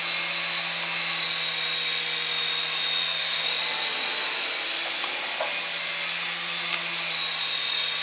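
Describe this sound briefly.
Syma S107 coaxial micro RC helicopter's small electric motors spinning up.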